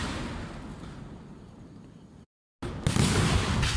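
Aerial fireworks shells bursting overhead: a bang fades into crackling and rumble, the sound cuts out briefly, then a fresh loud burst about three seconds in and another at the end.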